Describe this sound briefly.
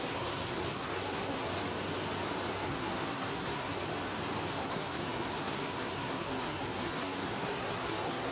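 Heidelberg Speedmaster sheet-fed offset printing press running: a steady, even machine noise with a faint low hum.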